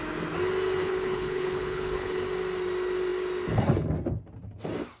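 Power drill with a half-inch bit boring through the plastic wall of a gas can, its motor whining at a steady pitch; it stops about three and a half seconds in, followed by two short noisy bursts.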